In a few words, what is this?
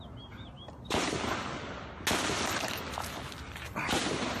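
gunshot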